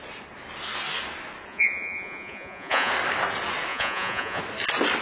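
Ice hockey play on the rink: a short steady high whistle about one and a half seconds in, then skates scraping the ice with several sharp stick-and-puck knocks.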